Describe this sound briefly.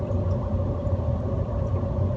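Steady hum of an aquarium pump running, with faint water trickling and tiny ticks over it.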